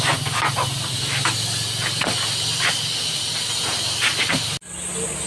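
Wooden boards being handled and fitted together by hand, with a few short knocks and clicks of wood on wood. Under them is a steady low hum and hiss.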